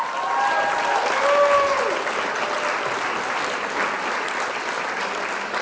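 Crowd applause, a steady dense clapping, with some cheering in the first two seconds.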